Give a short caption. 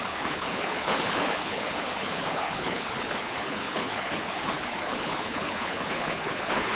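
Muddy floodwater rushing down a street and washing around parked cars' wheels, a steady, unbroken sound of running water.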